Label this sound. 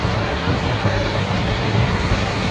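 traffic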